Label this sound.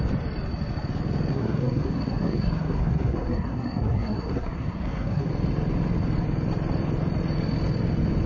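combine harvester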